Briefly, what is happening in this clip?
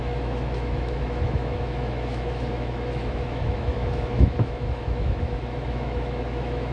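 Steady mechanical hum.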